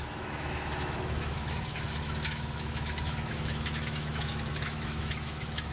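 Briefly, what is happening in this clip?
John Deere tractor's diesel engine running steadily under load while cultivating a field, heard from inside the cab, a constant low drone with light rattling on top.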